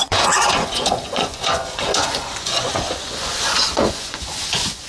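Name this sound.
piglets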